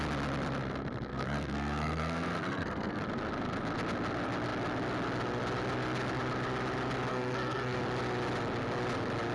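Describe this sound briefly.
Dirt bike engine running while riding, recorded very loud.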